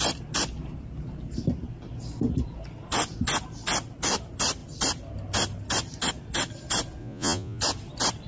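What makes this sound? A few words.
spray can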